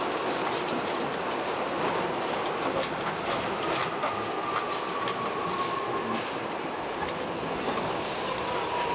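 R68 subway car running at speed through a tunnel, heard from inside the car: a steady rumble of wheels on rail with scattered rail-joint clicks. A faint high whine slides slowly down in pitch about three and a half seconds in and again near the end.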